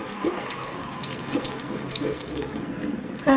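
Bathroom tap running into a ceramic sink, the stream splashing over a small tortoise's shell as a toothbrush scrubs it, with short crackly scrubbing and splashing noises.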